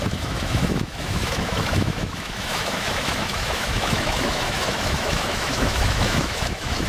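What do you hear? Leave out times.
Wind buffeting the microphone over a steady rush and splash of water along the hull of an inflatable sailing kayak under way.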